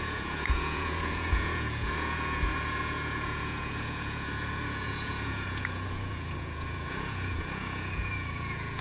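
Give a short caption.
ATV engine running at trail speed, its pitch rising and falling as the throttle is worked, with a few sharp knocks along the way.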